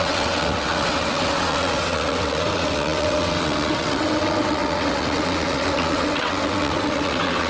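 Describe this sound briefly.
Diesel engine of a CAT 320C hydraulic excavator running steadily under working load while digging, its pitch rising and falling a little as the arm moves.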